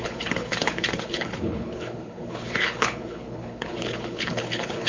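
Plastic spatula stirring stiff cookie dough in a plastic tub: irregular scraping, squishing strokes as flour is worked into the dough.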